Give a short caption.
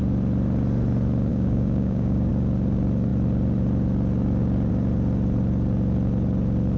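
Triumph Scrambler 1200 XC's 1200 cc parallel-twin engine running while riding, heard from the rider's seat.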